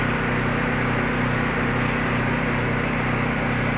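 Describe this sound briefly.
An engine running at a steady speed, an even drone that holds the same pitch throughout.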